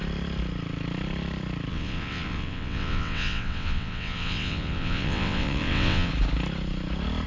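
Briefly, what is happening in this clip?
Dirt bike engine running under way on a rough trail, its pitch rising and falling over and over as the throttle is opened and closed.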